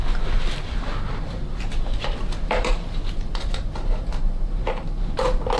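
Small clicks and taps of a clear plastic jar being handled. There is a sharper click about halfway through and two more close together near the end, each with a brief ring.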